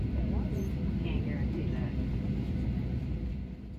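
Steady low rumble of an airliner cabin's air-conditioning and ventilation while the plane sits at the gate, under faint passenger chatter. The rumble eases near the end.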